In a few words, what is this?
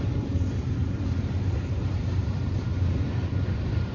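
freight train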